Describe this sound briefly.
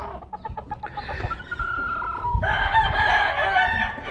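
Gamecock roosters crowing.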